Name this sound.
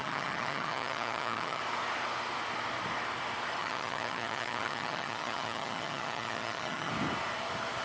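ship engine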